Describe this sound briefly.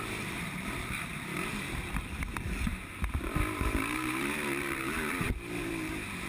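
A 450-class sport quad's four-stroke engine racing on a dirt motocross track, its pitch sweeping up and down over and over as the throttle is opened and rolled off through turns and onto jumps. Heard from a helmet camera, with low wind rush and a few sharp knocks from the track.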